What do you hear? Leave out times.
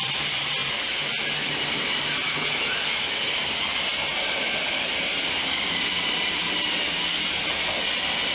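Tracked robot's two DC gear motors and treads running steadily as it drives across a hard floor, with a steady hiss and whine.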